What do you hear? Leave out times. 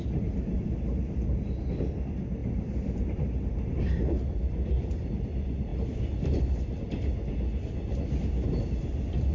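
Mugunghwa-ho passenger train running at speed: a steady low rumble of wheels on the track, with scattered light clicks.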